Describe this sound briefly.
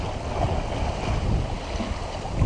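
Wind buffeting the microphone aboard a sailboat under sail, with the sea washing along the hull.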